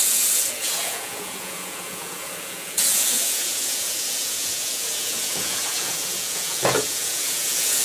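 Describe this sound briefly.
Kitchen tap running water into a coffee maker's glass carafe at the sink, a steady rush that rises and falls in level a few times.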